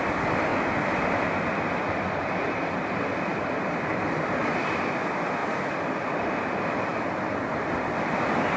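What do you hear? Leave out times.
Sea surf breaking and churning over shoreline rocks: a steady rushing wash of foaming water.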